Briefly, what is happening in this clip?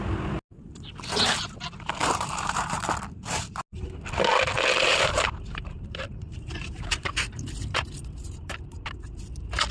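Small gravel stones scraping and crunching as they are handled in a plastic tub and poured into a plastic bottle.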